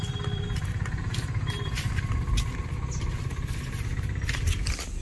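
Wind buffeting a phone's microphone as it is carried along on a walk, a low, choppy rumble with scattered footstep clicks; the rumble falls away about five seconds in.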